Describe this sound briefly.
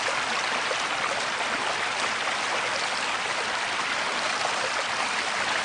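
Small tundra stream running over rocks, a steady, even hiss of flowing water.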